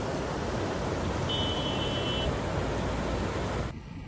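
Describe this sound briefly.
A car on the move, with steady road and wind noise.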